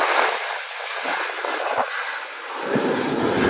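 Jet engine noise from a Boeing 717's rear-mounted Rolls-Royce BR715 turbofans as the airliner climbs out after takeoff: a steady rushing roar. A heavier, uneven low rumble swells in about two and a half seconds in.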